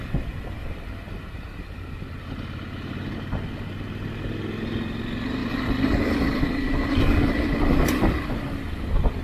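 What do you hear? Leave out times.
Motorcycle engine running at low speed on a gravel road, its note swelling a few times as the throttle opens, with a couple of sharp knocks along the way.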